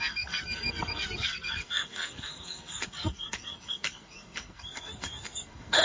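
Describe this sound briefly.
Handheld metal-detector pinpointer warbling in fast repeating high chirps while probed into dirt, over a steady high beep.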